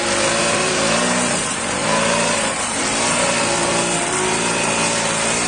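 Petrol brush cutter engine running at high speed while cutting grass, its pitch rising and dipping about once a second as the blade bites into the grass.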